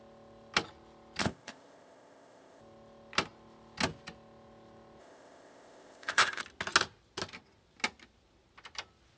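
Mechanical clicks and clacks from a Yamaha K-550 cassette deck's transport keys and eject mechanism as the tape is stopped, ejected and pulled out. The loudest is a quick cluster of clacks about six seconds in. A low steady hum runs until that cluster, then stops, and a few scattered clicks come before and after.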